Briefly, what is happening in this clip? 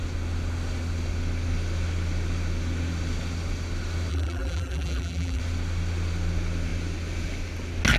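Passenger boat's engines running steadily at cruising speed, a deep hum under the rush of the wake and wind.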